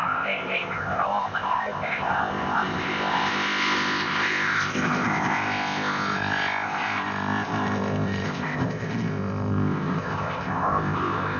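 Motorcycle engine revving hard under heavy load as the bike climbs a steep snow slope, its pitch rising, dropping sharply about five seconds in, then climbing again with another dip near the end.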